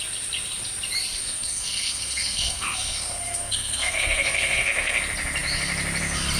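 Frogs calling in the rain: scattered short calls at first, then from about halfway a fast, rattling pulsed croaking that keeps repeating, over a steady hiss of rain.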